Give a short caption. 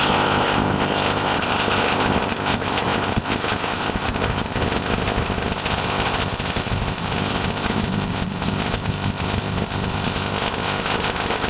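RC Logger NovaX 350 quadcopter's electric motors and propellers running in flight, heard loud and close from a camera mounted on the aircraft. The steady whine holds several tones that shift in pitch now and then as the throttle changes while it manoeuvres.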